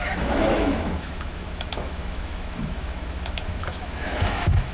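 Light computer mouse clicks: a pair about two seconds in and another pair about three and a half seconds in, then a single dull thump near the end.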